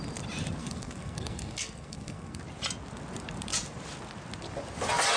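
Dry grass tinder burning in a pit, with scattered sharp crackles. A short, loud rush of noise comes near the end.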